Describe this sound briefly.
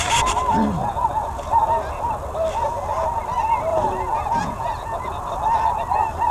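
Snow goose calls: a dense chorus of many short overlapping honks.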